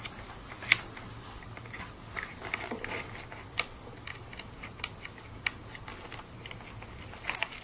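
Scattered light clicks and taps of cardboard pieces being handled and fitted together, a cardboard background being slotted into a cardboard stand, with a quick cluster of louder taps near the end.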